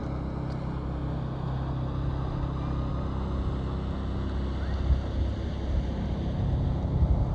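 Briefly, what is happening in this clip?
Boat engine running steadily with a low hum.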